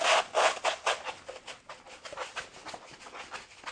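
A sheet of sandpaper being rolled back up onto a wooden roller, its backing rustling and scraping over the table; loudest in the first second, then fainter.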